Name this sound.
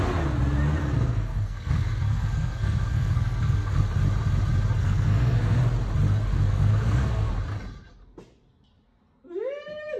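car engine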